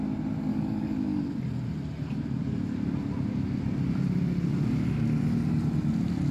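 A vehicle engine running steadily with a low, even drone.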